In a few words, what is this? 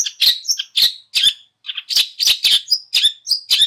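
songbird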